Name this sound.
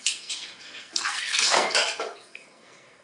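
shower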